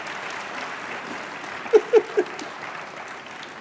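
Audience applauding, with three brief shouts from the crowd about halfway through; the clapping thins out near the end.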